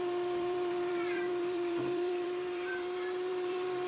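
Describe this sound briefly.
Electric hand mixer running at one steady speed with a constant whine, its beaters whisking eggs, molasses and brown sugar in a bowl.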